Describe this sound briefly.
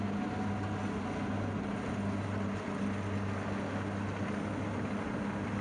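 Kubota DC-60 rice combine harvester running steadily while it drives and cuts through the rice crop: a continuous engine hum over the noise of the machine's works.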